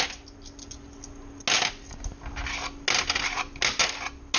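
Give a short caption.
Bus fare takings being paid in by hand: coins clink and drop in a handful of sharp separate strikes.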